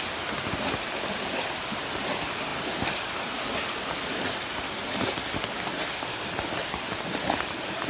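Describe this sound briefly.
Heavy monsoon rain falling steadily on floodwater and foliage, a dense, even hiss.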